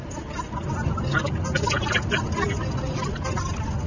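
Car cabin noise while driving on a rain-wet road: a steady low rumble of engine and tyres that grows louder about a second in.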